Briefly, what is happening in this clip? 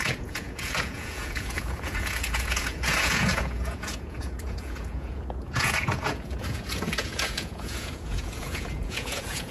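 White rabbits, a doe and her young kits, shifting and hopping in a wooden hutch: scattered light clicks and taps from paws on the wire-mesh floor.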